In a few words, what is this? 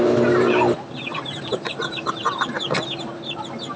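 sewing machine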